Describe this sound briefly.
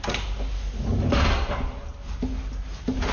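Manual pallet jack pulling a loaded pallet across a truck trailer's metal floor: the wheels rumble and rattle in two long stretches.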